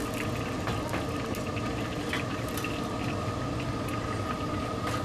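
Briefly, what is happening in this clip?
Braised snacks deep-frying in a wok of hot oil: a steady sizzle, with metal tongs and a perforated skimmer clicking sharply against the wok again and again, over a steady low hum.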